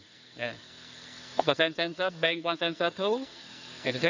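Mostly a man talking, with a car engine idling faintly and steadily underneath.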